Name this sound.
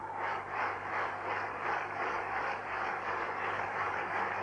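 audience applause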